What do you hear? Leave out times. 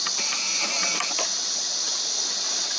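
Forest insect chorus: a dense, steady high-pitched chirring of crickets or katydids.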